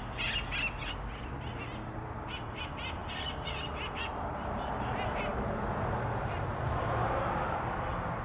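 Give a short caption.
Wild conures (red-masked parakeets) calling.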